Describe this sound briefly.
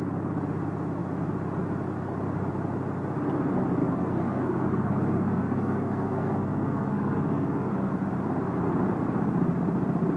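Eschlböck Biber 84 truck-mounted wood chipper running steadily while chipping scrap boards.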